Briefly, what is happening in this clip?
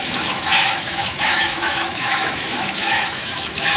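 Cow being milked by hand: streams of milk squirting into a steel pail partly full of milk, one after another in a steady rhythm.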